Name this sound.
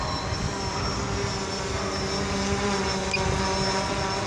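motor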